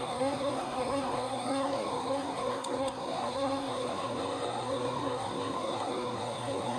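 A DEC RA81 hard disk drive running at full speed, its spinning platters and spindle motor giving a steady whir and hum. Two brief clicks come a little before midway.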